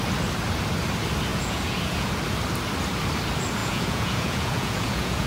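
Steady outdoor background noise with a low rumble and an even hiss, and two faint, brief high chirps about one and a half and three and a half seconds in.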